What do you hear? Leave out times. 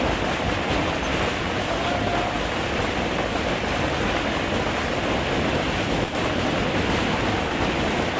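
Firecrackers packed inside a burning Ravan effigy going off in a long, dense barrage of rapid bangs and crackling.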